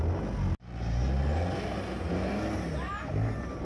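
Off-road competition buggy's engine running hard under load as it claws through deep mud, its speed rising and falling. The sound breaks off abruptly for an instant about a second in.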